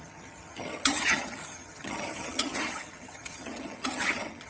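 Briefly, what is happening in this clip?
A steel ladle stirs thick coconut-paste curry in a metal kadai, with several scraping swishes against the pan.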